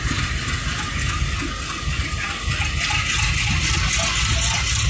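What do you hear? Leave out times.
Passenger train coaches rolling past, their wheels clattering rhythmically on the track over a steady low rumble.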